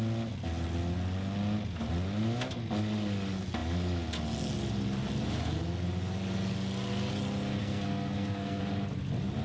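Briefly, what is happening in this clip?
Several stock compact cars' engines revving up and down at once in a demolition derby, their pitches rising and falling independently, with sharp bangs of cars smashing into each other at intervals.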